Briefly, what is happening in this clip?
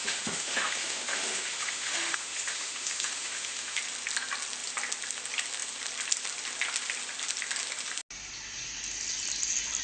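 Beer-battered fritters frying in a pan of hot oil: a steady sizzle full of small crackles and pops.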